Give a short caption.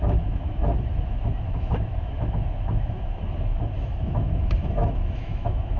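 Passenger train running, heard from inside the carriage: a steady low rumble with irregular clicks and knocks throughout.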